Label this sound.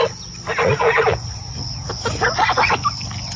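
chicken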